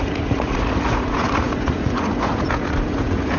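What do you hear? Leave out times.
Young Jindo dogs eating boiled pork from a hand.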